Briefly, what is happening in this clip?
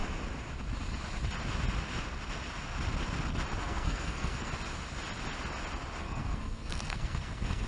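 Wind buffeting the microphone: a steady rushing noise with a deep rumble.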